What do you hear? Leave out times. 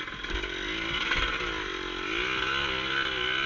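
Dirt bike engine running at low speed, its revs rising and falling repeatedly with the throttle.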